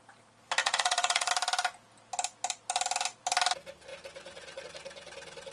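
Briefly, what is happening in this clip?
A series of sharp wooden knocks: a wooden mallet striking a carving chisel into a small wooden part held in a jig.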